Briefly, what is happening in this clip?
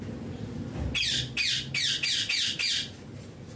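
Indian ringneck parakeet giving short, shrill squawks, some single and some in quick runs of several calls.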